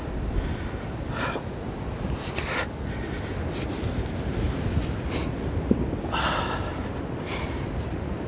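A man breathing hard with several short, heavy exhales as he strains to lift and balance a heavy round boulder, over a steady low background rumble.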